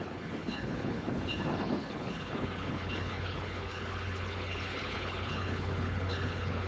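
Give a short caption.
EMD FL9 diesel locomotive pulling a passenger train slowly past.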